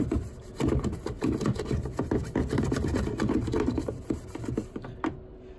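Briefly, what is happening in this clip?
Wet brush scrubbing the inside of a washing machine's detergent-drawer housing: quick back-and-forth bristle strokes on plastic, working at black mould.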